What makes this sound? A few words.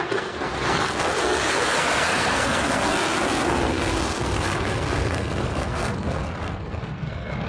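jet aircraft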